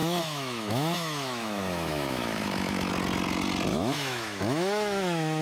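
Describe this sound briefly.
Stihl two-stroke chainsaw revved in quick throttle blips that rise and fall.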